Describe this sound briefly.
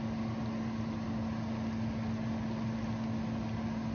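A steady machine hum runs throughout.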